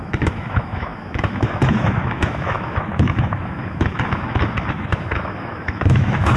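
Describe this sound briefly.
Film battle sound: many musket shots cracking irregularly over a low rumble.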